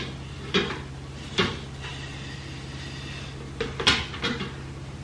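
A handful of light, scattered clicks and knocks from a ceramic-plated flat iron being handled as it clamps and twists a strand of hair, over a faint steady hum.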